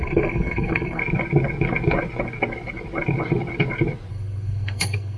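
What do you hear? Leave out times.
A stir knife scraping and clicking around the inside of a cup as red colorant is mixed into heated liquid soft-plastic (plastisol): a quick, uneven run of small clicks and scrapes.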